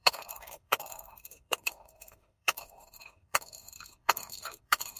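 A capped bottle tumbling down concrete steps, striking each step with a sharp clinking knock that rings briefly. The hits come about every three-quarters of a second, roughly seven in all.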